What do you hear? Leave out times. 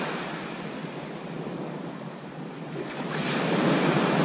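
Small North Sea waves breaking and washing up a sandy beach.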